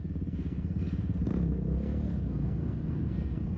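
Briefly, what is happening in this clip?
A sport quad's (ATV's) engine running with a fast, steady pulse.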